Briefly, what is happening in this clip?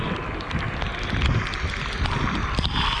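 Weped Fold electric scooter's dual hub motors whining.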